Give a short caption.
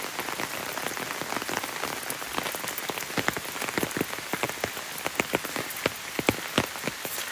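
Steady rain, with many separate sharp drops striking an umbrella held overhead.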